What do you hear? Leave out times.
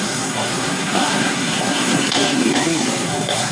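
Wooden spatula stirring food in a wok, with irregular clicks and scrapes of the spatula against the pan and light sizzling. A steady low hum runs underneath.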